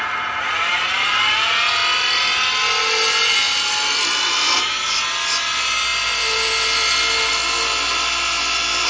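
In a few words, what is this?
lathe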